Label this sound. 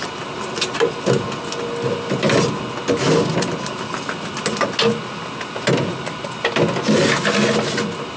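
construction work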